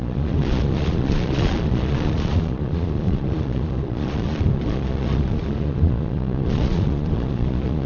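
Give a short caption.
Category 4 Hurricane Ian's wind near the northern eyewall, a steady heavy low rumble.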